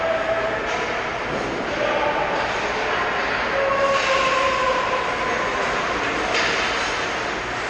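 Echoing ice-rink ambience during a hockey game: a steady wash of noise with hockey skates scraping and carving the ice, swelling about four and six and a half seconds in, and faint distant shouts.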